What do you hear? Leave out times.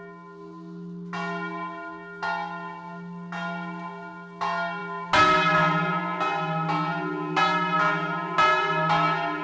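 Electrically swung church bells ringing a doppio peal, heard close inside the belfry.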